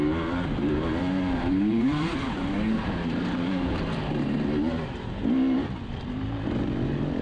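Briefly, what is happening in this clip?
Dirt bike engine being ridden, revving up and down over and over.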